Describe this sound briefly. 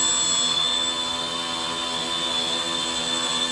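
HobbyKing X900 tricopter's electric motors and propellers whining steadily as it hovers and drifts, the pitch wavering slightly as the throttle is worked, with a thin steady high tone over it.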